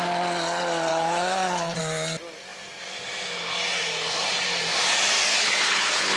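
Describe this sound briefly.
Rally car engines driven hard on a gravel stage, one car after another, their pitch rising and falling as they rev.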